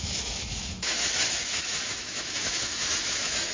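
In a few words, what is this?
running water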